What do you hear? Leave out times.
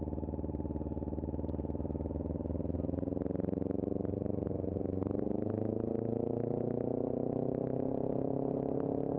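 Sport motorcycle engine under way.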